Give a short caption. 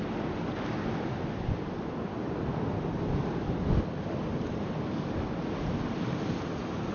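Sea waves washing against a rocky shore, with wind buffeting the microphone and a few brief knocks.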